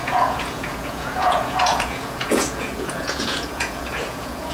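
People chewing soft tortilla wraps at a table: quiet, scattered mouth clicks and small ticks, one sharper click about halfway through.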